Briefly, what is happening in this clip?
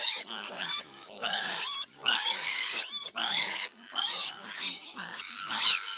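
Kune Kune piglets squealing and grunting loudly as they jostle each other over food.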